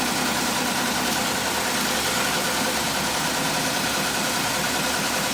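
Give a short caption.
Steady mechanical hum of running machinery.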